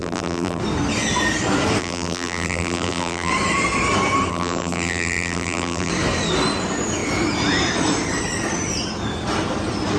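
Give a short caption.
Steady din of tube bumper cars driving round a bumper car floor.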